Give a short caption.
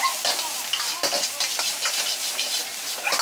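Metal ladle scraping and clanking against a wok as egg fried rice is stir-fried and tossed, over a steady sizzling hiss.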